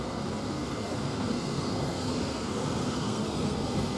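The Fokker 100's twin rear-mounted Rolls-Royce Tay turbofans running at taxi power as the airliner rolls. It is a steady jet rush with a thin high whine.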